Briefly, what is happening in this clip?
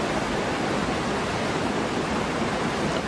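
Waterfall.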